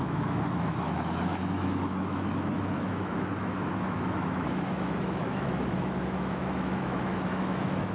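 Double-decker bus's diesel engine running steadily as the bus drives slowly along the street, over general traffic noise.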